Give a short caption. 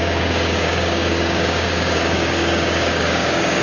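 Cooks AC36 hydraulic band sawmill running, its band blade cutting through a log as the head feeds forward: a steady low machine hum under a dense, even cutting noise.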